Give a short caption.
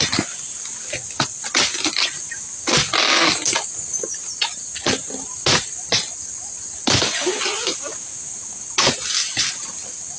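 Oil palm fruit bunches and fronds being cut by hand with a long-handled harvesting blade.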